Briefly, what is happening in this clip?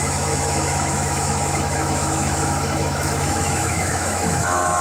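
CNC milling machine running, its spindle turning an end mill over an aluminium block with a steady hum.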